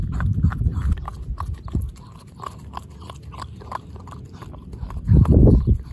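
A Parson Russell Terrier licking whipped cream out of a paper cup: short wet licking smacks, a few a second. There is a loud low rumble about five and a half seconds in.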